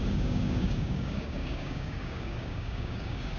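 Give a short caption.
Road traffic crossing a railway level crossing: a bunch of motorcycles and cars running over the tracks.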